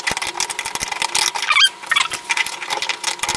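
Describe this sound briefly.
3D-printed PLA plastic parts of a multiple-gearing mechanism clicking and knocking as a crank is fitted and worked by hand.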